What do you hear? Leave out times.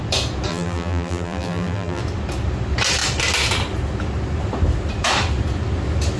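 Snap fasteners on a portable projector screen's aluminium frame clicking shut as the screen fabric's grommets are pressed on one at a time: about a dozen sharp clicks at irregular intervals, some in close pairs, over a low steady hum.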